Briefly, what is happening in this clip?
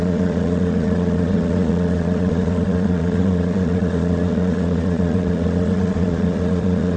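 Twin 454 big-block V8 inboard engines of a 33,000-pound Viking yacht running steadily at about 20 knots, a constant drone under load, with the wash of the churning wake behind the boat.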